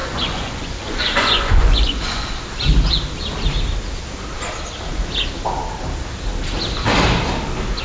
tandel, bull shed
Inside a bull shed. The calls of the bulls and their nervous movements. The voice of the farmer trying to calm them down.
Tandel, Rinderschuppen
In einem Rinderschuppen. Die Rufe von Rindern und ihre nervösen Bewegungen. Die Stimme des Bauerns, der sie zu beruhigen versucht.
Tandel, étable à boeufs
A l’intérieur d’une étable à bœufs. Les cris des bœufs et leurs mouvements de nervosité. La voix de l’éleveur tentant de les calmer.
9 August, 23:45